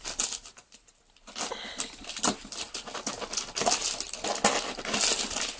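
Cardboard laptop box being turned and slid around on plastic bags and bubble wrap: irregular crinkling of plastic with small scrapes and knocks of cardboard, pausing briefly about a second in.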